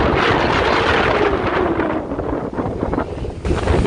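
Wind buffeting the microphone: a steady, rumbling noise.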